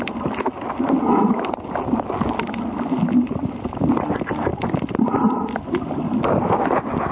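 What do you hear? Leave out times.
A diver's breathing heard underwater.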